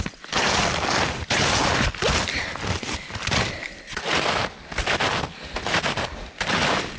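Yukon Charlies snowshoes crunching into packed snow in steady walking steps, about three steps every two seconds.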